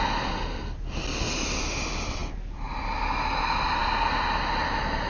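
A woman's slow, deep, audible breathing, deliberately slowed during a rest after exertion. One breath ends about half a second in, a shorter one follows, then a long drawn-out breath of about three and a half seconds, and another begins near the end.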